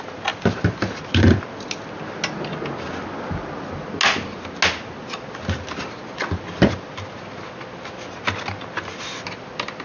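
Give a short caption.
Irregular clicks and taps of a small screwdriver and the HP Stream 13 laptop display's plastic bezel and metal hinges being handled during disassembly.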